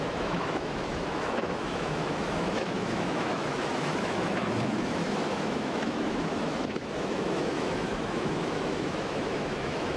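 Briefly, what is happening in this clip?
Surf and rushing water from breaking waves and boat wake, with wind buffeting the microphone.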